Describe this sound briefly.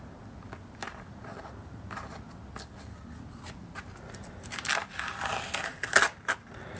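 Masking tape being peeled off a freshly painted steam locomotive cylinder block and crumpled by hand.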